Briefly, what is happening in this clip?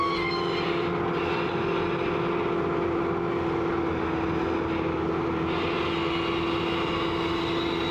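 Kobelco SK120 hydraulic excavator's diesel engine running steadily under load while it works its boom and bucket, a constant drone with a clear steady hum over it.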